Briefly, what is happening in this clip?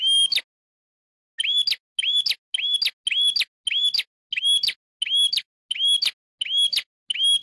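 Prinia (prenjak) calling.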